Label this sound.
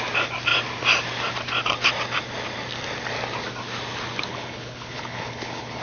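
dog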